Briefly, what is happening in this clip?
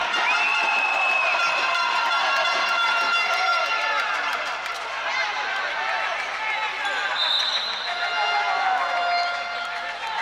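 Basketball bouncing on a hardwood court during live play, over the voices of players and spectators in the hall.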